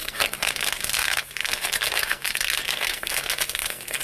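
Clear plastic zip-lock bag crinkling as it is handled and opened to get a small coil spring out, a dense run of crackles that fades near the end.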